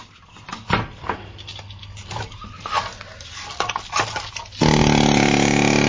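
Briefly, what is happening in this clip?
Pneumatic air hammer with a chisel bit hammering components off a TV circuit board in two bursts.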